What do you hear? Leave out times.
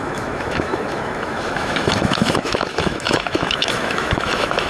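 Water splashing and sloshing as a caught asp is held in the river shallows by hand and let go, with irregular splashes and handling knocks over a steady rushing background.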